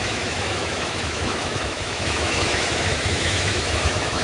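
Heavy rain and strong wind in a thunderstorm: a steady rushing hiss, with gusts rumbling on the microphone, getting a little louder about halfway through.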